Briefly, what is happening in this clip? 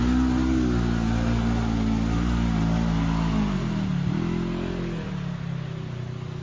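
ATV engines revving up and down in deep mud.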